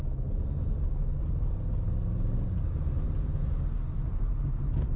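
Inside the cabin of an Audi S3 (8Y) driving slowly: a steady low rumble from the engine and road. The engine is running on freshly installed stiffer engine and transmission mounts, with its oil still cold.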